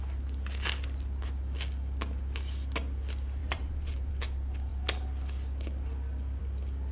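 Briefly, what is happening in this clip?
A person eating, biting and chewing.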